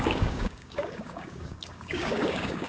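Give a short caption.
Kayak paddle strokes splashing in the water, with water trickling off the blades.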